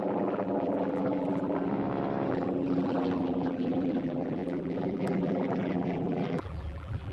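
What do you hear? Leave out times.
Propeller plane's piston engine running in flight, a steady drone whose pitch shifts slightly as the plane flies past.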